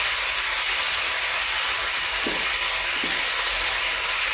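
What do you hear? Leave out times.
Paneer cubes shallow-frying in oil on a low flame: a steady sizzling hiss with a few faint pops.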